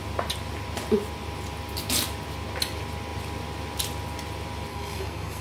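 Fingers handling food: a few sharp crackles and soft squishy sounds as fried salted fish is torn apart and rice is picked from a stone mortar, over a steady low hum.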